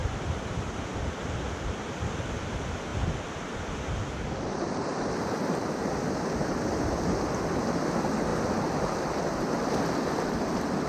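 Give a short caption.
Rushing river water with wind buffeting the microphone, a steady noise.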